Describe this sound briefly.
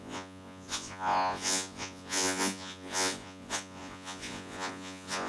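A person eating instant fried noodles: wet chewing with irregular mouth clicks and smacks, and a few louder slurps of noodles.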